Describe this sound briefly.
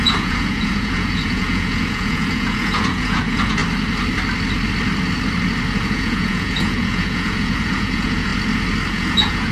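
An engine running steadily.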